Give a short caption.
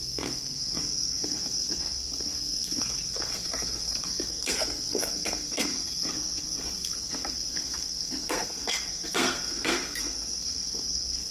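Eating sounds at a table.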